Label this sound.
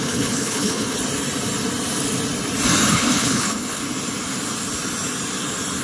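cooking pot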